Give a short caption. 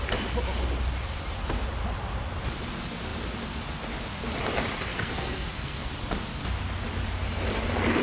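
A hardtail mountain bike's tyres rolling over packed-dirt jumps, in four brief swells as the rider passes, over a steady low rumble of wind on the microphone.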